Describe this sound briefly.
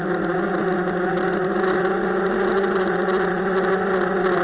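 ZMR250 quadcopter's four brushless motors and propellers buzzing, picked up by the camera on board.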